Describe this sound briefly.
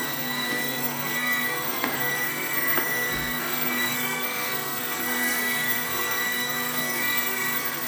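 Trifo Max robot vacuum running on carpet: a steady motor whine with a high tone over the rush of suction.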